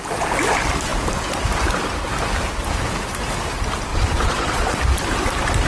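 Lakeshore ambience: a steady wash of water and wind, with gusts of low rumble from wind on the microphone.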